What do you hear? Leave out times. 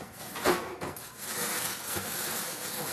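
Kitchen freezer being opened and searched for a bag of frozen blueberries.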